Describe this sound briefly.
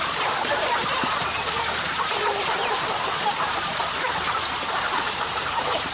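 A flock of broiler chickens clucking continuously, many calls overlapping into a dense chatter.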